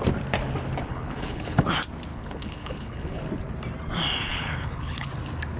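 A spinning reel being cranked while a hooked fish is fought from a kayak, with sharp clicks and knocks from handling the rod and net in the first two seconds and a short hissing burst about four seconds in.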